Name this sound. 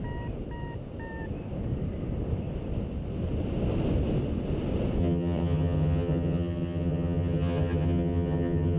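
variometer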